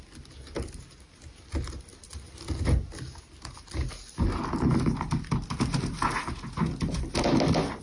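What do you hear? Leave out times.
Irregular handling noises of sock-and-rice craft materials: fabric rustling, with light taps and knocks on the work surface coming in uneven bursts.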